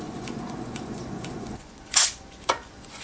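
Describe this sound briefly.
Countertop toaster oven: a clunk.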